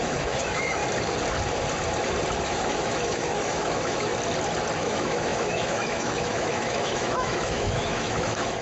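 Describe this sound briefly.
Water trickling steadily through the wire mesh screen over a lake outlet grille: a weak flow, as the mesh gathers debris and chokes the outlet late in the day after clearing.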